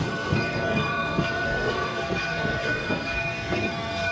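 Denver & Rio Grande Western K-36 narrow-gauge steam locomotive 487 moving slowly with its cylinder cocks open: a steady hiss of escaping steam, with a few thin, steady high tones running through it.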